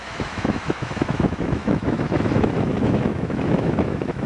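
Wind buffeting the microphone of a car pacing a slow-moving freight train, over the train's rumble, with a rapid, irregular thumping throughout.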